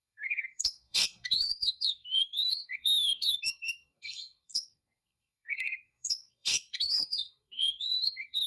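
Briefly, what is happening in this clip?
Oriental magpie-robin (kacer) singing loudly in quick phrases of rising and falling whistles mixed with sharp clicking notes.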